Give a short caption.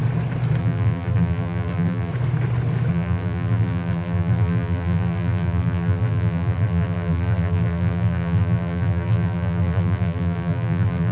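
Food sizzling in a hot pan or pot, a steady hiss over a low steady hum.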